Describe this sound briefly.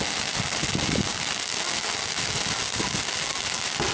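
Two ground fountain fireworks spraying sparks, a steady hiss full of fine crackles.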